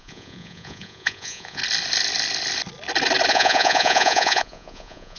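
Small junior hacksaw cutting through a brass square bar held in a vise: quick, even back-and-forth strokes in two bouts, the second one louder, with a short pause between. The owner says the blade is due for replacing.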